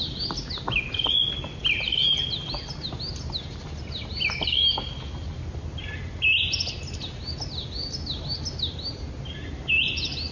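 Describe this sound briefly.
Songbirds singing faintly.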